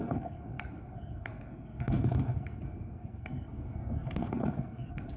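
Aerial fireworks shells bursting: several sharp booms a second or two apart, the loudest about two seconds in, with smaller pops between them.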